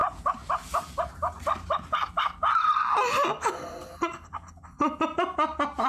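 A woman laughing hard behind her hand in rapid short bursts, about four or five a second, breaking into a longer, louder cry of laughter about two and a half seconds in, then bursting again.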